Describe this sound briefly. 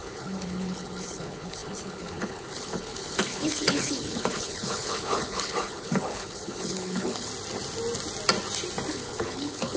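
Chopped garlic, ginger and onion sizzling in oil in a nonstick wok. A wooden spatula stirs and scrapes them, with frequent sharp taps against the pan.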